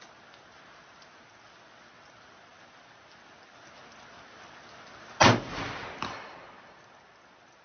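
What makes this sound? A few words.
rifle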